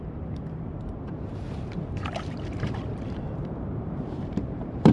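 Open-water noise aboard a kayak: a steady low wash of water and wind, with a few brief faint rustles about two seconds in and a sharp knock near the end.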